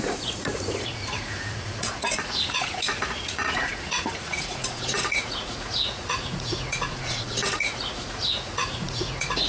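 Metal spoons clinking and scraping against ceramic bowls and a glass jar while food is served, in irregular sharp clinks.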